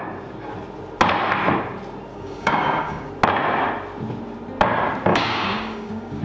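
Oak, ash and maple blanks being stacked by hand: five sharp wooden knocks, the last two close together, each followed by a brief clatter as the pieces settle on the pile.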